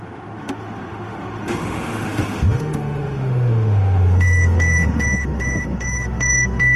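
2012 Mercedes-Benz S65 AMG's twin-turbo V12 starting from the push button, heard from the driver's seat: it fires about two and a half seconds in, flares and falls in pitch, then settles to idle. From about halfway, a dashboard warning chime beeps steadily, about twice a second, over the idle.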